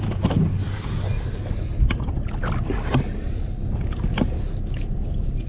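Boat's engine idling with a steady low hum under sloshing water, with a few sharp knocks, the loudest about two and a half seconds in.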